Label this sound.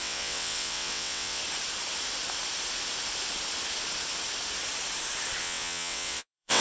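ambient noise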